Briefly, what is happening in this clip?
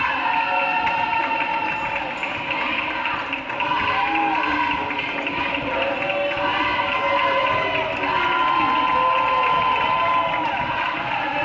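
Several basketballs being dribbled on a hardwood gym floor during warm-ups, the bounces overlapping, with voices echoing in the hall.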